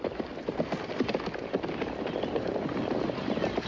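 Hoofbeats of a troop of cavalry horses riding in: many hooves clattering in a dense, irregular patter.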